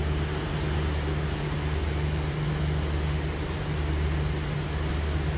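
A boat's engine running at a steady low hum, with the rush of its churning wake on top.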